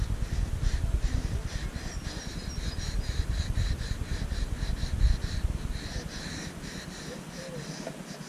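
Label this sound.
wind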